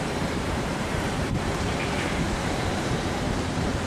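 Steady rushing outdoor noise of wind and moving water, with a short low thump about one and a half seconds in.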